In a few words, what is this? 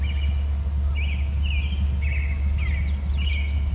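bird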